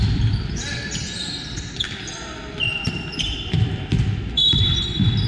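A basketball bouncing on the gym floor in several dribbles, mixed with high squeaks of sneakers on the court.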